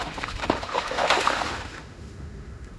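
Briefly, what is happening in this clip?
A hooked smallmouth bass thrashing and splashing at the surface beside a kayak, in about five bursts of splashing.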